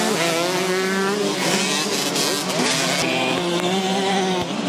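Several small two-stroke motocross bikes racing, their engines revving up and down so that the rising and falling pitches overlap.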